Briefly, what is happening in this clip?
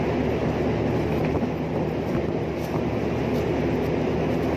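A large ship's machinery running with a steady, loud drone made of several low hum tones.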